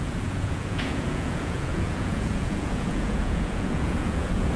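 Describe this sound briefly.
Steady low rumble of wind buffeting the action camera's microphone, with a few faint clicks scattered through it.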